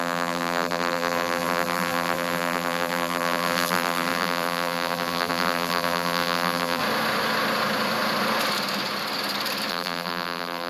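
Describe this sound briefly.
Drovosek DS-80BD7 garden branch chipper's 7 hp petrol engine running steadily at speed while branches are fed in and chipped, with a few sharp cracks of wood.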